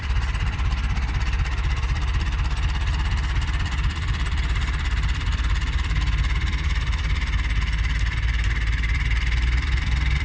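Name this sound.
tractor engine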